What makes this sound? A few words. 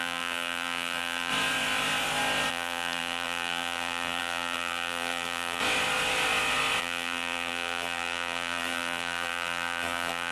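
grinding mill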